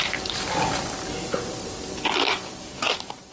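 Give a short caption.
A person crunching and chewing crisp fried masala green peas (hara matar namkeen).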